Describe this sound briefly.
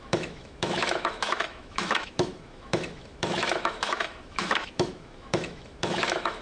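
A large ball of ice frozen in a balloon being smashed apart: a dozen or so sharp, hard strikes, some single and some in quick runs, as the ice breaks.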